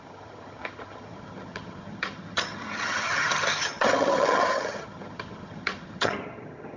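Skateboard wheels rolling on pavement, growing louder and then fading, broken by several sharp clacks of the board. The loudest crack comes about three and a half seconds in, and another snap comes shortly before the skater is in the air for an ollie off the stairs.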